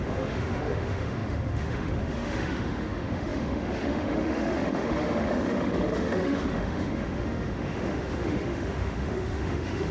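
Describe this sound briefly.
Freight train of enclosed autorack cars rolling past, a steady rumble of steel wheels on the rails that holds at the same level throughout.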